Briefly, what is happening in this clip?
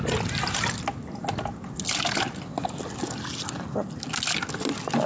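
Wet seafood catch being handled in a plastic bucket and a cooler: water sloshing and dripping, with scattered light clicks and knocks.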